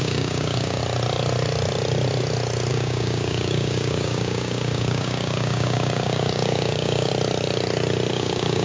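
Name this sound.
boat engine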